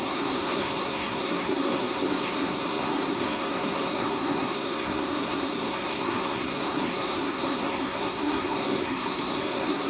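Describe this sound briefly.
Countertop blender running at high speed, puréeing boiled chiles into a liquid red sauce: a steady whir with a hum.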